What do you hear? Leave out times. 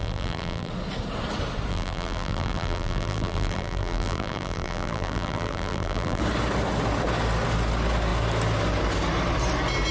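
Ashok Leyland tipper lorry's diesel engine running hard under load as the loaded truck climbs out of soft, rutted soil and pulls away.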